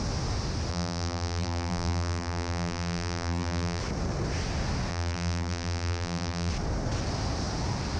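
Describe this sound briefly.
Loud, steady rush of wind buffeting the helmet camera's microphone as a BASE jumper flies at high speed in freefall.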